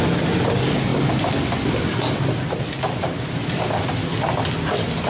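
Freshly slaughtered chickens convulsing in a metal bucket, their wings and feet knocking and scraping against its sides in irregular clatters, the loudest knock near the end. These are the birds' death throes after the cut, heard over a steady low hum.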